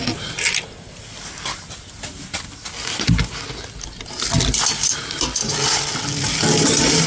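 Handling sounds: scattered light clicks and clinks, with two dull knocks around the middle and busier clinking near the end.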